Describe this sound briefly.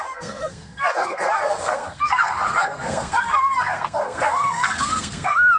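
Dogs in a fight.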